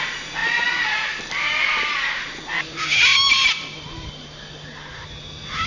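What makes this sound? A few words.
cockatoo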